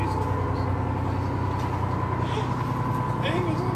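A tour boat's engine running with a steady low drone and a thin, steady whine above it, heard on deck.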